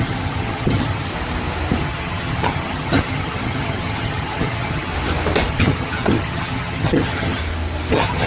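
Steady low background hum with about half a dozen faint, scattered clicks and knocks.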